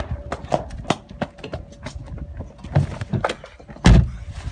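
Knocks, bumps and rustles of a handheld camera being jostled while running and climbing into a car, with one loud thump about four seconds in.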